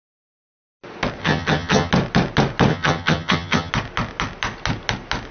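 Rapid hammer blows on a VW Beetle pedal assembly, about six sharp metallic strikes a second, starting about half a second in after dead silence. They are driving out a seized roll pin that has been heated with a torch to free it.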